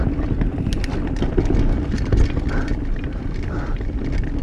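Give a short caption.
Diamondback Mission 1 mountain bike descending a dirt trail at speed: tyres rumbling over the ground, with frequent knocks and rattles as it hits bumps and roots, and wind noise on the chest-mounted microphone.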